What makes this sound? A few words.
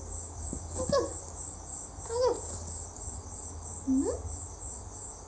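baby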